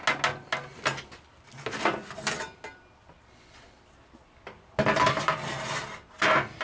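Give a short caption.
Aluminum sheet being handled on a workbench: scattered clinks and knocks of metal and tools.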